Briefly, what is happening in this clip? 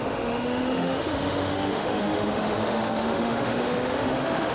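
Triumph Tiger 800's three-cylinder engine heard from on board, its pitch climbing slowly as the motorcycle accelerates out of a bend.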